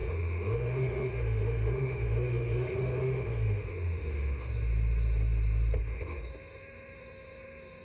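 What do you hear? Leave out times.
Alfa Romeo GTA race car's four-cylinder engine idling, heard from inside the cabin.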